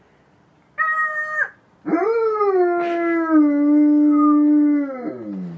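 A parrot gives a short, flat, pitched call about a second in. A dog then answers with one long howl that rises, holds steady for about three seconds and falls away at the end.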